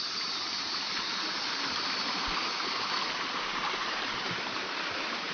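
Small shallow stream flowing over rocks: a steady, even rush of water.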